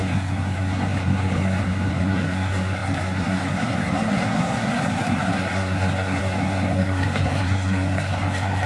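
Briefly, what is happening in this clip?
Kubota DC-70 Plus rice combine harvester running steadily under load while cutting and threshing, with a constant engine hum under the clatter of its machinery.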